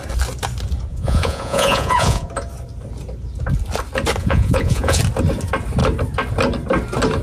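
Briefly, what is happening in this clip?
A ratchet wrench working the exhaust bolts under a Subaru WRX.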